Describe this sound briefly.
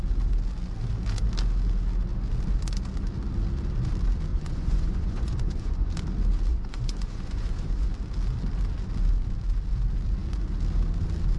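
Inside a car's cabin while driving on a wet road in rain: a steady low road rumble and tyre hiss, with rain spattering on the windscreen in scattered sharp ticks.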